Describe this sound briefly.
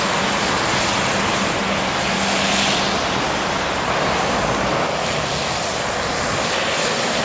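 Steady motorway traffic noise: the tyre rush and engine hum of passing trucks and cars.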